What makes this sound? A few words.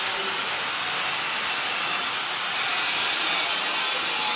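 hiss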